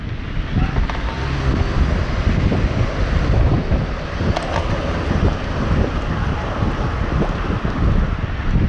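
Wind buffeting the microphone of a camera riding along on a moving bicycle, a steady, fluttering low rumble with a lighter hiss above it. A single sharp tick sounds about four and a half seconds in.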